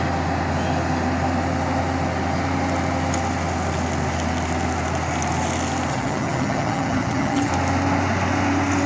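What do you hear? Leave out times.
JCB tracked excavator running while digging soil: a steady engine hum with a tone that rises and falls a little as the arm and bucket work.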